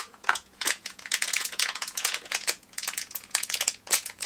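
Crinkly packaging of a small mystery-pin blind box being torn open and handled with the fingers: a quick, irregular run of crackles and rustles.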